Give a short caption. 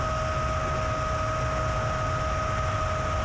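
Onboard audio of an FPV drone in fast flight: a steady rush of wind and hiss, with a constant high whine held at one pitch throughout.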